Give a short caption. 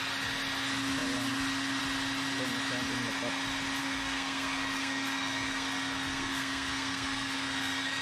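Handheld hair dryer running steadily, a rush of air with a constant motor whine, blowing hot air over a freshly applied vinyl decal to soften it and press it flat.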